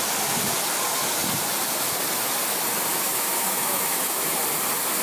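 Fountain splashing: a steady, even rush of falling water.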